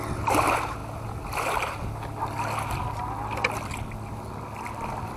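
Electric motor and geared drivetrain of an Axial SCX10 II RC crawler running with a steady hum, with brief bursts of crunching and a few sharp clicks as the tires crawl over leaf litter and twigs.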